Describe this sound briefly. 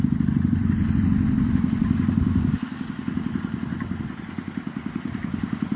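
Engine of a homemade farm truck running with a fast, even beat as it hauls a heavy load of rice sacks through soft mud.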